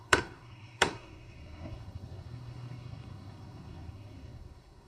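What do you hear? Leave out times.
Hammer driving nails into the wooden frame of a chair.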